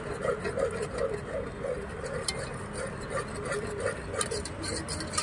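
Wire whisk beating a creamy white mixture in an aluminium pot, a regular swishing about three strokes a second with scattered light clicks, over a steady low background rumble.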